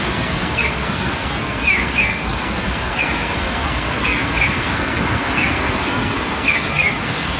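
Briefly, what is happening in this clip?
Steady street traffic noise. Over it, short high chirps, each falling in pitch, repeat regularly: one chirp.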